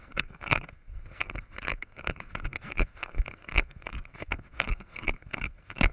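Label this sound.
footsteps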